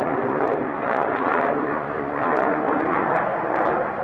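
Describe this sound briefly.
SAAB JAS 39C Gripen fighter's single Volvo RM12 turbofan running at high power through display manoeuvres: a loud, continuous jet roar whose tone sweeps slowly down and back up as the jet moves across the sky.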